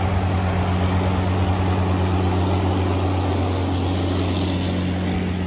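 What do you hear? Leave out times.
Two John Deere 6910 tractors' six-cylinder diesel engines running steadily under load, with McHale Fusion baler-wrappers working behind them. The sound builds slowly as they come closer.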